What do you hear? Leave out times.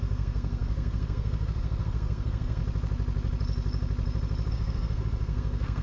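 Small vehicle engine running at a steady pitch while travelling across the ice, heard from on board.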